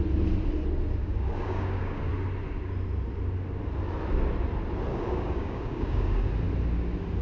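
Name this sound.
car engine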